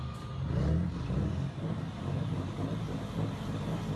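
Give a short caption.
Mercedes-Benz Actros truck's straight-six diesel engine, fitted with side-pipe exhausts, running and being blipped again and again in short revs, with a loud, deep exhaust note that has a distinct V-engine sound despite the straight six.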